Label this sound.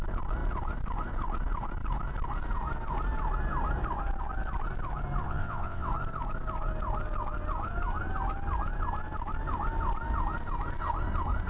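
siren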